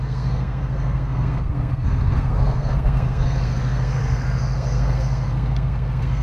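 Suzuki SJ off-road vehicle's engine running steadily as it crawls over rocks, a low drone that holds level throughout.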